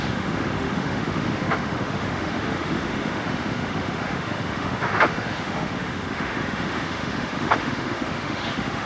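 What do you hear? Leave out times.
Steady low rumble of Space Shuttle Columbia's solid rocket boosters and main engines heard from the ground, fading slowly as the shuttle climbs away, with a few faint clicks.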